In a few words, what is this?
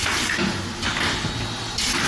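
capsule filling machine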